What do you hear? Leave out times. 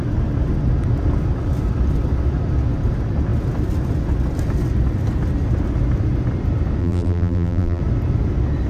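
Steady low rumble of a Boeing 787-9 airliner heard from inside the cabin.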